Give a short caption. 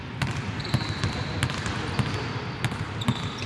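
A basketball bouncing on a hardwood court, a long irregular run of sharp thuds that echo through a large empty arena, with short high squeaks from sneakers on the floor now and then.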